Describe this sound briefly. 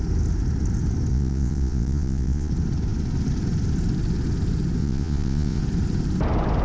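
Paramotor in flight: the steady drone of the Miniplane's two-stroke Top 80 engine and propeller, mixed with wind rushing over the microphone.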